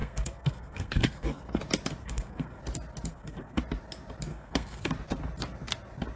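Irregular clicking of a computer keyboard and mouse, short sharp taps at uneven intervals, several a second.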